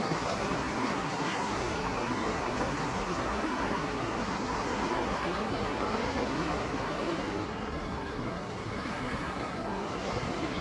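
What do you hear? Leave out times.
Steady rush of flowing river water.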